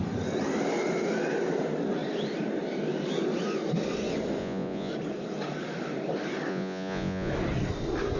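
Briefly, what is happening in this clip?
Scale electric RC cars driving on a wooden floor.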